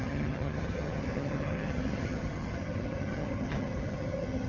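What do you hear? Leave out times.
Kobelco hydraulic excavator's diesel engine running steadily while it digs and loads soil, its note shifting now and then under load.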